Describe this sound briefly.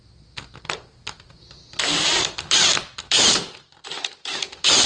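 Cordless drill boring the bolt hole into the edge of a wooden door through a plastic drilling jig, run in about seven short spurts with brief pauses between them, after a few faint clicks.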